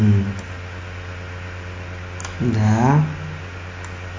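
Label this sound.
computer mouse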